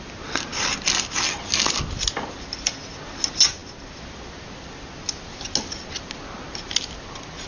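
Marking pen scratching along a steel ruler as slot lines are drawn on leather, with rubbing as the ruler and leather are shifted and a few sharp clicks and taps, the loudest a little past halfway.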